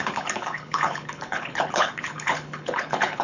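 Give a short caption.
A paintbrush being swished rapidly around a bowl of water to rinse out water-mixable oil paint.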